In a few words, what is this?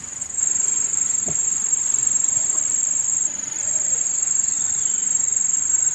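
insects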